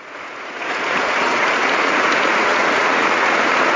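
A large audience applauding: the clapping swells in during the first second, then holds steady.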